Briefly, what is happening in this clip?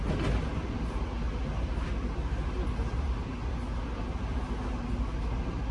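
Passenger train running along the track, heard inside the carriage beside an open window: a steady rumble of wheels on rails mixed with wind rushing in.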